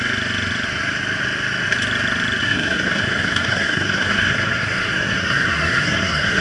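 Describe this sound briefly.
Steady engine and road noise of a vehicle driving along a gravel dirt road, recorded on board.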